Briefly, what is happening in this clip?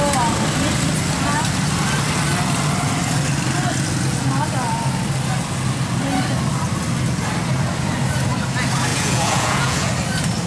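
Engine of an open-sided sightseeing bus running steadily as it drives along, a low even drone heard from the open passenger benches, with faint voices in the background.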